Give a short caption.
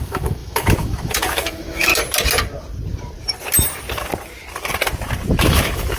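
Roller skates moving over brick paving: an irregular string of sharp clicks and knocks from the wheels and skates striking the bricks.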